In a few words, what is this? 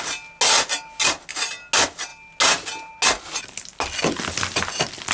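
hatchet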